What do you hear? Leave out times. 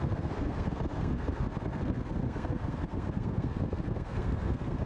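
Steady rush of wind and road noise from a moving van, with wind buffeting the camcorder's microphone.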